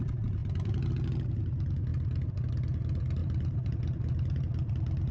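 Motorcycle engine idling steadily with a rapid, even low pulse.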